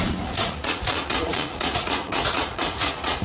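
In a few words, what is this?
airsoft gun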